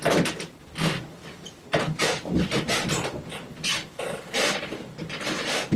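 Irregular clicks, creaks and rustles of things being handled on a desk.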